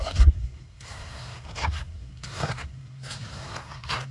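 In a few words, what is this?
trowel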